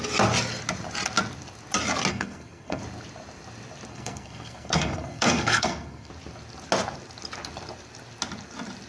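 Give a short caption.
Metal ladle clinking and scraping against an aluminium cooking pot while stirring through broth and boiled rabbit meat, in irregular knocks.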